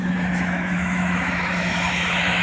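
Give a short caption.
Engine of a Cessna Caravan turboprop approaching, its hiss and whine slowly growing louder.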